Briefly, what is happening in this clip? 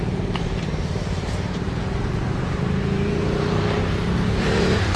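Road traffic beside a cycle path: cars and a bus passing.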